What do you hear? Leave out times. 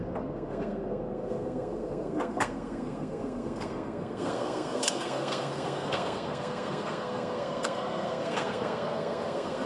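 Factory noise on a motorcycle engine assembly line.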